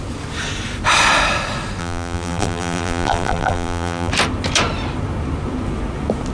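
A man's long weary sigh, then three quick knocks on a door, followed by two sharper clicks as the door is opened.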